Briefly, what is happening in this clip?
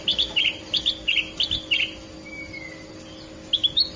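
Kutilang emas bulbul singing.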